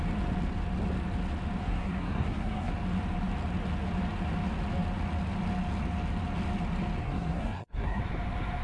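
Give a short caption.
Steady wind and rolling noise on a camera riding along on a bicycle.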